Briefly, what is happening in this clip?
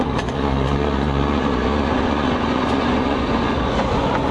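Cummins N14 inline-six diesel in an International Eagle semi truck running on the road, heard from inside the cab. The engine note holds steady for long stretches and changes a couple of times.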